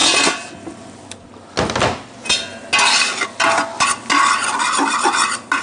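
Sliced green olives slide off a plastic cutting board into a stainless steel pot of mushrooms frying in butter and oil. A metal spoon then stirs them, scraping and clinking against the pot, over a light sizzle.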